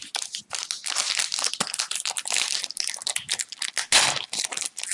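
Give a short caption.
Foil-lined trading card pack wrapper crinkling and tearing as it is ripped open and the cards are pulled out: a run of sharp crackles.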